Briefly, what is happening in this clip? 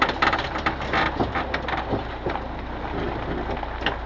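Loaded log truck on a gravel track: a steady low engine rumble under many irregular crackles and crunches.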